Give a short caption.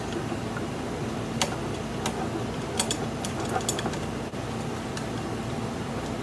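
Irregular light clicks and taps as metal spool bars and plastic spool cones are handled and fitted into a plastic spool tray, over a steady low hum.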